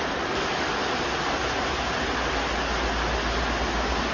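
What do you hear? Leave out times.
Heavy rain falling steadily, a dense even hiss.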